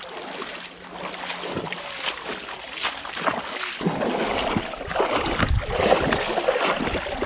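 Shallow river water rippling and splashing as a person wades through it close by. About halfway through, a low rumble of wind noise on the microphone comes in and the sound gets louder.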